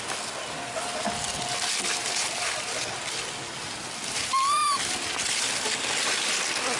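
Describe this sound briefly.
Baby macaques scrambling through leafy ground cover, leaves rustling, with two short, high arched coo calls.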